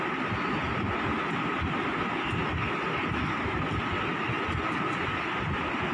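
Steady background hiss and hum with a faint high whine and an uneven low rumble underneath, like a fan or room machinery.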